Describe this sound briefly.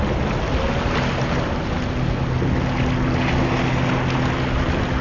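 A motorboat engine drones steadily, over small waves washing against seaweed-covered rocks and wind on the microphone.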